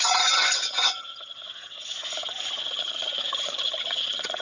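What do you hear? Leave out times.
Steady outdoor background of running water with a high steady drone.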